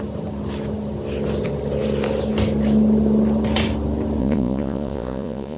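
A steady engine-like drone in the background, swelling to a peak about halfway through and fading again, with a few faint clicks.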